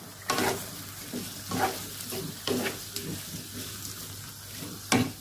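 Shrimp and green bean stir-fry sizzling in its sauce in a nonstick wok while the liquid reduces. A spatula scrapes and knocks against the pan at irregular moments as it is stirred, most sharply near the end.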